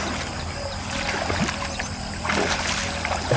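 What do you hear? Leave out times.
Steady high-pitched drone of insects.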